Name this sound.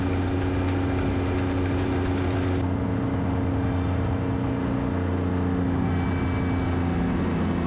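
lawn mower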